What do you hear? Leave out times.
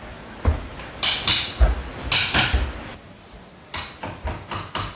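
Wooden knocks and handling clatter at a carver's workbench.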